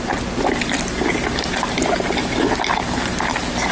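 A person chewing a mouthful of creamy carbonara pasta: faint, irregular wet mouth clicks and smacks.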